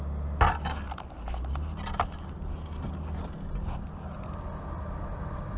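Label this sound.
heavy machinery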